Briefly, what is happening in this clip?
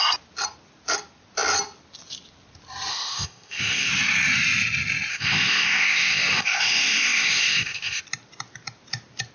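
Two-part J-B Weld epoxy filler being mixed and spread: a plastic spreader and a metal putty knife scraping and smearing the paste over a metal part.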